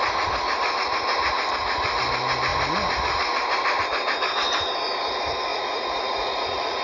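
Sampled locomotive sounds from a phone throttle app: a steam locomotive chuffing in a rapid even rhythm over a running EMD diesel engine, as both throttles are wound down to zero. The chuffing stops about five seconds in, leaving a steady engine sound.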